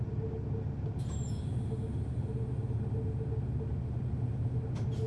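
Cummins ISL9 diesel engine of a 2011 NABI 40-SFW transit bus running, heard from inside the cabin as a steady low drone with a faint higher hum. A short high hiss comes about a second in, and a pair of sharp clicks near the end.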